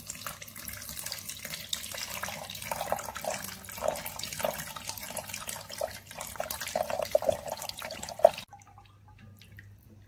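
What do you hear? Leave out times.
Milk pouring in a stream into a stainless steel saucepan onto sugar and custard powder, splashing, while a whisk stirs and taps against the pan.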